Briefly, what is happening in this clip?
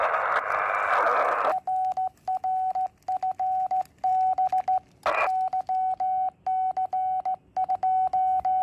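Morse code being sent on a Yaesu transceiver in CW mode: its sidetone beeps on and off at one steady pitch as the hand key is worked.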